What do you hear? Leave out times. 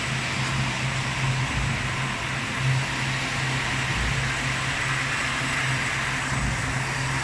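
Rotary veneer peeling lathe line running.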